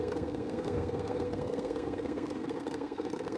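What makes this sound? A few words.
motorcycle engine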